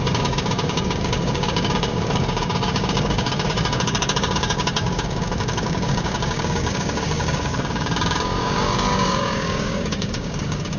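Many scooter engines running together, largely classic two-stroke Vespas and Lambrettas, a steady loud mass of engine noise as the pack moves off slowly.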